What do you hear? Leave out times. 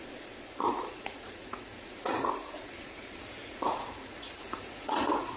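Tennis racquets hitting a ball back and forth in a long rally on a hard court.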